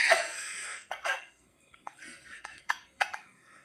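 A woman laughing: a loud burst of laughter in the first second, then short breathy spurts of giggling that trail off.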